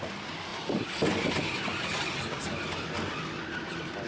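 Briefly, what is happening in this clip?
Montaz Mautino basket lift running.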